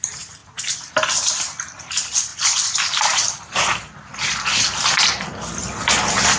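Dry leaf litter rustling and crackling in scattered, irregular short clicks as macaques move over it.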